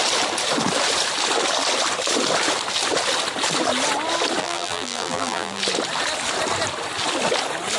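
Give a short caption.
Legs wading through shallow floodwater, an irregular run of sloshing and splashing strokes.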